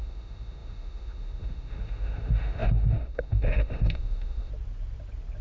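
Muffled underwater rumble picked up through a camera housing. About two and a half to four seconds in come louder sloshing thumps, as a released sturgeon kicks away.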